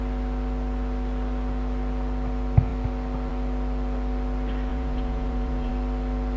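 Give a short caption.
Steady electrical mains hum, a low buzz with several overtones held at one pitch.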